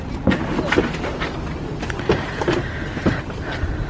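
Folded stroller wagon's metal frame being lifted and slid into a car's cargo area: a few scattered light knocks and clicks as the frame bumps and rattles.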